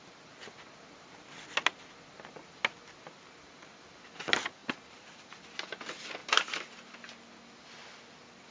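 Paper instruction sheet being handled: a few short, scattered rustles and crackles of folded paper, the sharpest about four and a half and six and a half seconds in.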